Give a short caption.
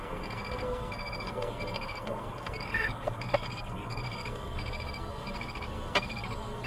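Beltronics STiR Plus radar detector alerting over car road noise.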